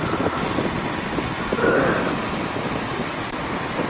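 Cockpit noise of a Piper J-3 Cub in flight: its 65-horsepower Continental A-65 four-cylinder engine and propeller running steadily under the rush of wind past the cabin, with carburetor heat just applied for the approach.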